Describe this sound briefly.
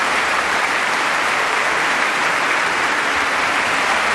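Concert audience applauding.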